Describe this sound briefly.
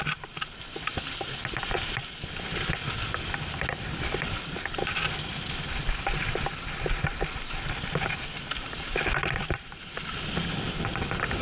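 Mountain bike rattling and clattering down a rough dirt trail: tyres crunching over dirt and rocks, with many uneven clacks and knocks from the bike over bumps and a steady rush of wind noise.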